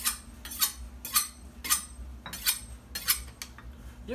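Kitchen knife being sharpened on stone: about seven quick scraping strokes of the blade, roughly two a second, over a steady low hum.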